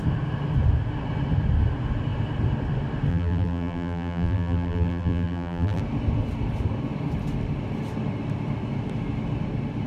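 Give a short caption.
SA137 diesel railbus running along the track, heard from inside the car: a steady engine drone over wheel-on-rail rumble.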